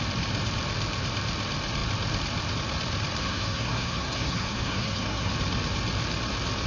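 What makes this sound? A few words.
mechanical drone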